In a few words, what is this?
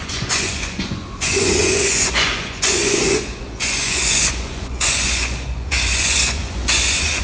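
spray paint can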